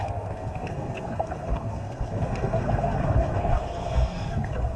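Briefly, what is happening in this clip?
Underwater ambience picked up through a dive camera's housing: a steady muffled rumble and hiss.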